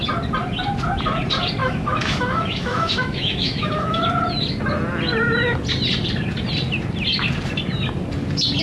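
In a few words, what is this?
chicken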